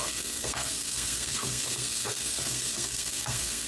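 Fried rice sizzling in hot oil in a wok while a metal slotted spatula stirs and turns it, with several sharp scrapes and knocks of the spatula against the pan, the loudest a little under a second in.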